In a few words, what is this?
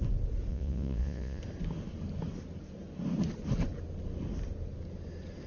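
wind noise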